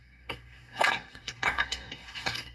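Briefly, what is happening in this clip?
A few short, light metallic clinks and knocks from a cast chainsaw housing being handled and turned over in the hand.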